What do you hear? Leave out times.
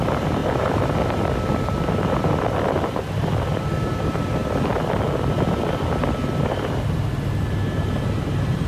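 Helicopter cabin noise in flight: the loud, steady drone of the engine and rotor heard from inside the cabin, with a thin steady whine above it.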